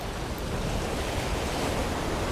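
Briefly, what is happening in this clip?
Surf breaking and washing over the stone blocks of a jetty.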